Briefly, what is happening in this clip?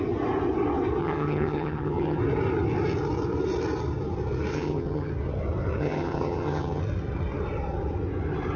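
A fighter jet, an F-16, makes a low pass with its engine running in a loud, continuous roar.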